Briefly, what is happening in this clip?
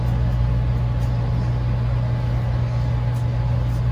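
Steady low mechanical hum of background room noise, unchanging throughout.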